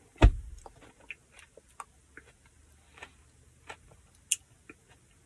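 A person eating ice cream from a paper cup with a plastic spoon: quiet mouth and chewing sounds and small scattered clicks, with one louder thump about half a second in.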